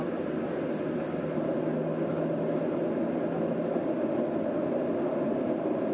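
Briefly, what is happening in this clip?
Airliner's jet engines running at taxi power, heard from inside the passenger cabin as a steady engine noise with a low hum.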